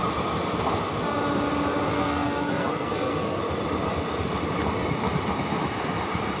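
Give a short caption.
WAP-7 electric locomotive's horn sounding repeatedly as the train comes through at speed.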